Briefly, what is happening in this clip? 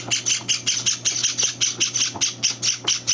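Java sparrow chicks giving begging calls while being hand-fed.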